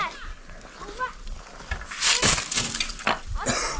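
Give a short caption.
Building-site work sounds: sharp knocks and rough scraping bursts, like a shovel working mortar against a wheelbarrow.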